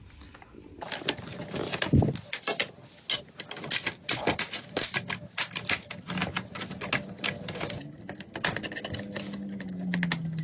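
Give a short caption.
Plastic snap clips of a laptop's bottom panel clicking and cracking as the panel is pried off along its seam with a thin tool.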